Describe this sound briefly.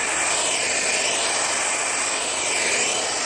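Hand-held hair dryer blowing steadily during a blow-dry, a loud rush of air whose tone sweeps and shifts as the dryer is moved around the head.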